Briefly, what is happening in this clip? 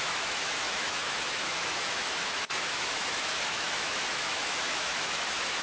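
FM radio static.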